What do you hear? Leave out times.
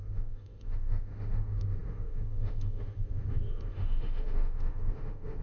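A steady low rumble with faint, irregular clicks over it.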